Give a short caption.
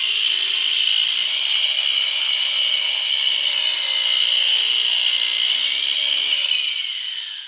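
Sturm AG9020CL cordless angle grinder with a diamond cutting disc, running off a 12 V battery and cutting into brick: a steady high motor whine with grinding, its pitch sagging and wavering as the disc bites.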